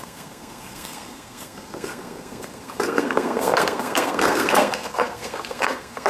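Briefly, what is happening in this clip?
A cat's claws scratching and raking at a corrugated cardboard scratch pad, a dense run of rapid clicks.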